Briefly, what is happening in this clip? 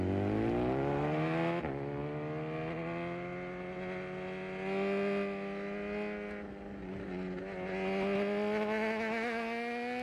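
A 2018 BMW S1000RR's inline-four engine, heard from the rider's seat, revving up and easing off in repeated long sweeps as the bike accelerates and slows. A few sharp clicks cut through the note.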